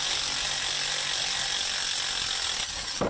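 Cordless impact wrench hammering on a bolt at the rear of a John Deere 2010 tractor, in one long steady run, then a couple of short bursts near the end before it stops.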